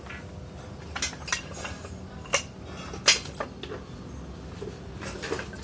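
Steel pieces clinking and clanking as they are handled and set down: a handful of sharp metallic knocks, the loudest about two and three seconds in, over a steady low hum.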